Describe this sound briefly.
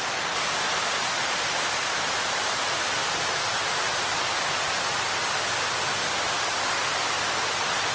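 Water pouring and splashing steadily into a concrete koi tank from an inlet pipe, an even rushing noise without a break.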